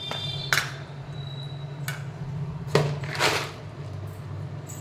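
A plastic snack jar of bhuja (puffed-rice mix) being picked up and handled: a few sharp knocks and clicks, then a short rustling rattle about three seconds in. A steady low hum runs underneath.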